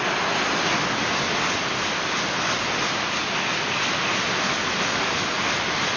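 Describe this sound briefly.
N700-series Shinkansen passing through a station at high speed without stopping: a steady, loud rushing noise as the cars go by.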